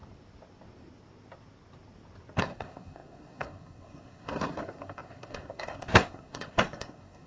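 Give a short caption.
Clicks and knocks from a baby's plastic activity-table toy being handled.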